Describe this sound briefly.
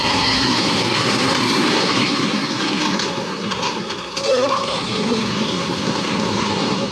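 JCB 3DX backhoe loader's four-cylinder diesel engine running hard as the loader drives and works its loaded front bucket.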